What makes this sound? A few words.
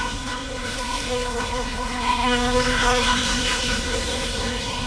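RC boat motor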